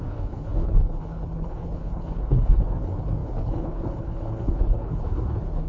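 Engine and road noise of a moving car, heard from inside the cabin: a steady low rumble with a faint hum and a few short knocks.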